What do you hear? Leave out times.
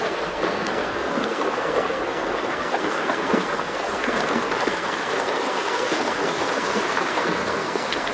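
Shallow mountain stream running over stones.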